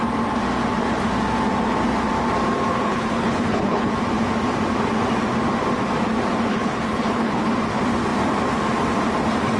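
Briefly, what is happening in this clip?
Tobu 20050 series electric train running, heard aboard motor car MoHa 23854. The GTO-thyristor VVVF inverter and traction motors give thin steady tones over the constant rumble of wheels on rail.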